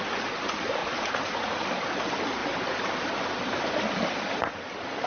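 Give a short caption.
Steady rush of water in a shallow rocky stream with a small waterfall.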